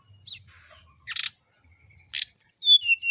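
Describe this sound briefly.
Brown-chested jungle flycatcher singing.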